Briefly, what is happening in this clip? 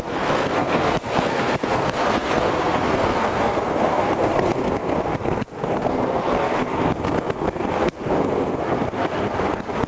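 Steady rush of wind on a scooter-mounted camera's microphone at riding speed, with the Suzuki Skywave 250 Type M's single-cylinder four-stroke engine running underneath. The level dips briefly a few times.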